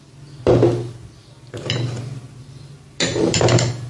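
Kitchen bowls and utensils knocking and clinking against a steel bowl and tabletop while mashed potatoes are being seasoned. The sound comes as three short clusters of knocks, about a half, one and a half and three seconds in.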